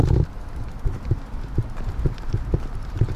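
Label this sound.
footsteps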